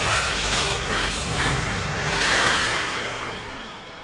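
Television show intro sting: a whooshing noise over a low rumble, fading out over the last second.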